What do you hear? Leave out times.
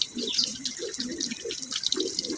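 Water running and sloshing with irregular gurgles as dry corn kernels are rinsed in a basin of water, a hose running beside it.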